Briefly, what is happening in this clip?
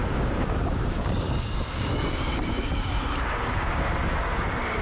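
Electric scooter motor whining at speed, its pitch climbing steadily as it accelerates, in three long pulls. Heavy wind buffets the microphone throughout.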